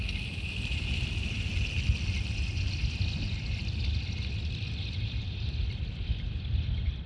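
Thin pond ice ringing after a thrown stone has landed on it: a steady high whine that sinks slightly in pitch and slowly fades.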